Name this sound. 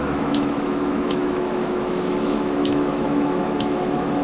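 computer mouse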